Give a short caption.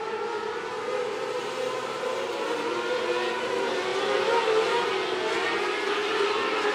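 A pack of 600cc outlaw micro sprint cars racing on a dirt oval. Their many engines blend into a steady, fairly faint high drone whose pitches waver up and down as the cars lift and accelerate through the turns.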